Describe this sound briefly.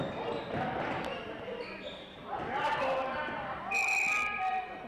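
A basketball being dribbled and bouncing on a hardwood gym floor, with repeated sharp bounces echoing in the large gym.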